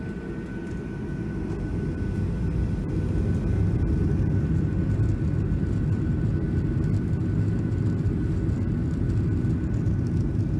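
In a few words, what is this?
jet engine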